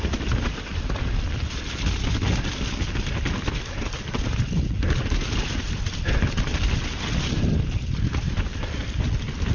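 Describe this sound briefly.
Wind buffeting the microphone, with a dense crackling rattle mixed in.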